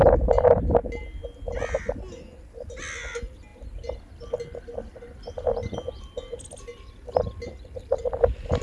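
Bells on grazing livestock clanking irregularly as the animals move. There are a couple of short animal calls about one and a half and two and a half seconds in.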